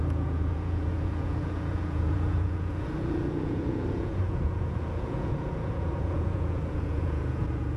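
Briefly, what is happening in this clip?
BMW F 850 GS parallel-twin engine running under way.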